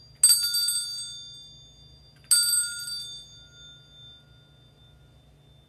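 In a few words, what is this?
altar bell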